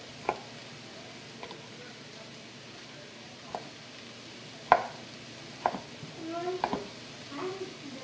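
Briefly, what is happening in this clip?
Kitchen knife chopping a kielbasa into chunks on a cutting board.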